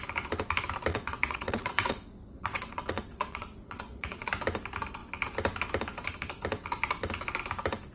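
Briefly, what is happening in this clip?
Fast continuous typing on a TKL mechanical keyboard with Gateron KS3 Black linear switches and PBT dye-sub keycaps: a dense run of key clacks, broken by a few brief pauses.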